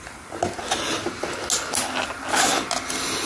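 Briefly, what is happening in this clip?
Handling noise from a plastic model railway point and a Peco PL-10 point motor being fitted together by hand: scattered small clicks and rustles of plastic and wire.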